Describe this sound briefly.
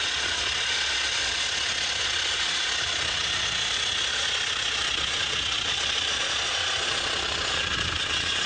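Power saw with a coarse wood-cutting blade cutting through a metal exhaust pipe, starting abruptly and running steadily without a break. The wrong blade for metal: its big teeth cut poorly.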